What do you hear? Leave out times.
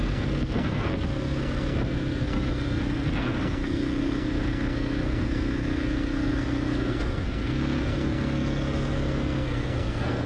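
KTM 500 EXC-F single-cylinder four-stroke dirt bike engine running at a steady cruise, its pitch dipping and recovering briefly a few times as the throttle is eased and reopened.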